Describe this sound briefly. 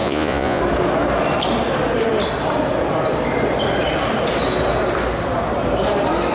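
Celluloid-type table tennis balls clicking off paddles and tables in irregular rallies, the sharp ticks ringing out over a steady murmur of voices in a large hall.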